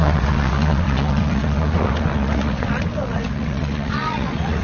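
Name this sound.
truck engine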